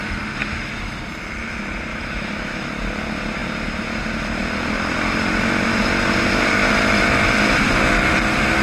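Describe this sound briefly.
Off-road motorcycle engine running under way on a paved road, heard from on board the bike itself with wind rushing past.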